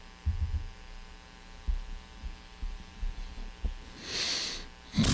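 A person breathing close to a microphone: a soft breath about four seconds in, then a louder, sharp breath near the end, over a faint room hum with a few soft low thumps earlier on.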